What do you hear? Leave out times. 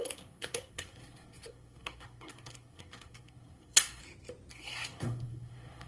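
Thin wire poked and scraped through the small plastic tube of a TOTO toilet fill valve, light scattered clicks and scrapes as it clears debris from the tube's 2 mm hole.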